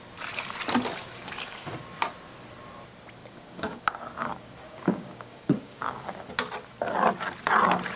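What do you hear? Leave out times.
Food-stall cooking noise.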